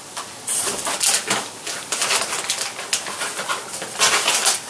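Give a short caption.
Rummaging in a cardboard box of plastic-packaged fishing tackle: a single click.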